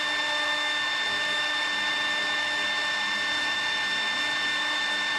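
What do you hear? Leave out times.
Spindle of a mini CNC router with a rotary cylinder axis, running steadily with a high whine over a hiss while engraving wood.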